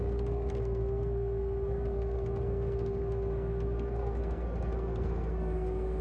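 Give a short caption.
Bobcat T320 compact track loader's diesel engine running as the machine works.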